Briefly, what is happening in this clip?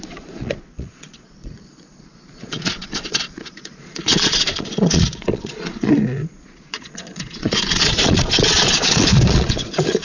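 Irregular clicks, knocks and rattles of gear being handled in a plastic boat hull while a screwdriver is worked at the wiring.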